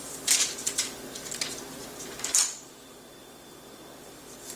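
A nylon furniture safety strap with a hook-and-loop fastener being handled: light rustles and clicks, with two short ripping sounds, one about half a second in and one about two and a half seconds in.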